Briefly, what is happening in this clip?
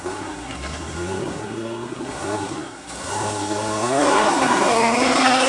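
Sports-car engines pulling out and accelerating, first a low engine note that rises and falls.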